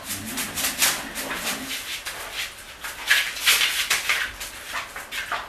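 Newspaper rustling and crinkling under a puppy's paws as it climbs down and moves across the paper-covered floor: a run of short, scratchy crackles.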